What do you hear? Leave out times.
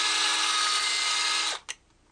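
Cordless drill running at a steady speed with a small-diameter bit while drilling out an aluminium rivet. The soft rivet turns along with the bit, so the bit is not cutting.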